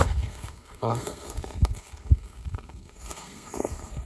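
Footsteps and rustling in dry grass and pine needles, with scattered small clicks and crackles.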